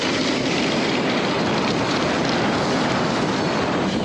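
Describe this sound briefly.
Steady rushing noise of a mountain bike descending a dirt trail at speed: wind on the camera's microphone mixed with knobby tyres rolling over hard-packed dirt.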